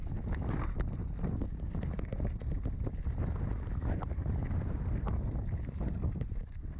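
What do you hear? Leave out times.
Mountain bike clattering down a rocky singletrack: tyres crunching over loose stones, the bike rattling and knocking with each bump, with a steady wind rumble on the microphone.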